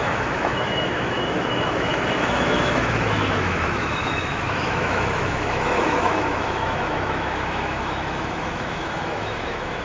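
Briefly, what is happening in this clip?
Busy road traffic: vehicle engines running and cars passing in a steady din.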